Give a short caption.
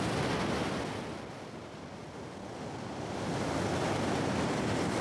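Ocean surf breaking and washing up a sandy beach.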